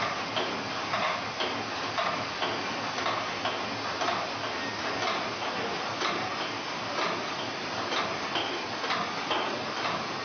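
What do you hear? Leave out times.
The steam tug Cervia's reciprocating steam engine running on steam, its rods and cranks turning with a regular rhythmic knocking and clatter over a continuous hiss.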